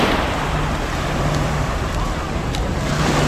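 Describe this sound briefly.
Small waves washing onto a sandy beach.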